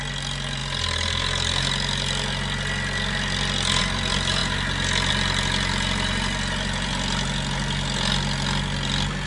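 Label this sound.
bulldozer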